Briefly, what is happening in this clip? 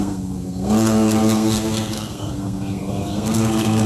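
A large hornet buzzing in flight close to the microphone.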